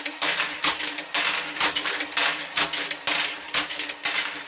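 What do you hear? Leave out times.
LEGO Great Ball Contraption stepper zig-zag lift running: plastic balls and LEGO parts clatter in a dense, rhythmic stream of clicks.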